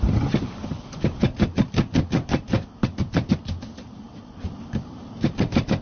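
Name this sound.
knife chopping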